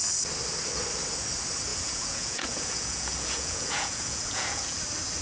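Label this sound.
insects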